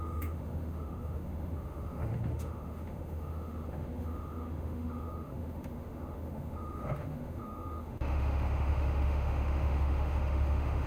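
A Doosan DX300 excavator's diesel engine runs low and steady while its warning alarm beeps about once a second, with a few sharp metal clanks. About seven and a half seconds in, the beeping stops suddenly and a louder steady low rumble takes over.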